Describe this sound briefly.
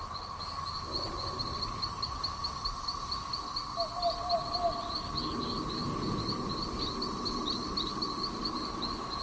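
Crickets chirping in a steady, rapidly pulsing chorus over a steady lower drone, with short lower trilling calls now and then and soft low rumbles at times.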